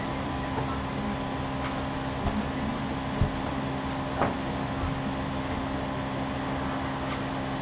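Flash floodwater rushing over a road surface: a steady, even rush. A steady low hum runs underneath, and there are three light knocks near the middle.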